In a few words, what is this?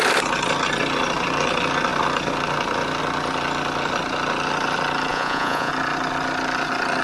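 steam safety valve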